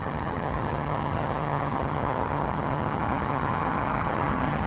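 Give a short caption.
Road traffic going by: a hiss of tyres and engines that swells and fades several times as vehicles pass.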